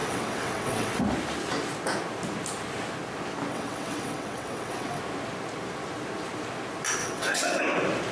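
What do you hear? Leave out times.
Lecture-hall room noise while a projected video plays silently.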